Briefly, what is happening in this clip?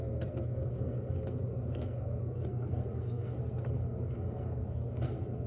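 A person chewing crisp cucumber slices, with scattered small crunching clicks, over a steady low hum.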